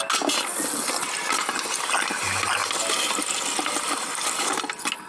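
Fast-forwarded kitchen sounds of kitchen scissors snipping and hands handling raw chicken in a stainless steel sink, a quick string of clicks and knocks, with tap water running into the sink.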